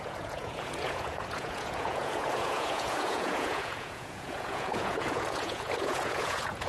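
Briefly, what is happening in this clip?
Small sea waves breaking and washing up a sandy beach.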